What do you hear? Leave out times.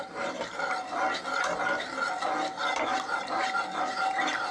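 Stirring homemade violet wood stain in a vessel, with a utensil scraping and rubbing round the sides and giving off a ringing squeak. This works in a freshly added pinch of crushed dye.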